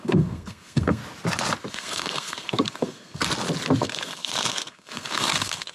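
Plastic bags and packaging crinkling and rustling as they are handled and rummaged through inside a truck cab, in a quick, uneven run of bursts. A loud thump right at the start.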